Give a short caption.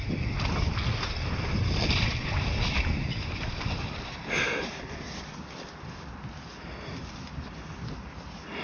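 Mountain bike descending a dirt trail: wind rushing over the camera microphone and tyres rolling over leaf-covered dirt.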